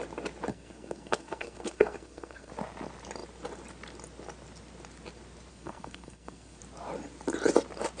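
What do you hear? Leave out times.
Close-up eating sounds: chewing kimchi, tofu and rice.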